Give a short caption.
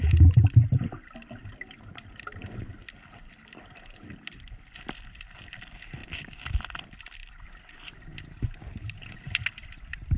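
Underwater water noise.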